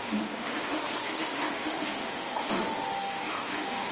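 Water running steadily through the hoses of a large planted aquarium, with one sharp click a little after two seconds in.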